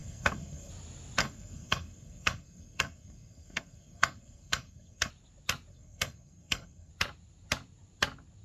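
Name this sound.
hammer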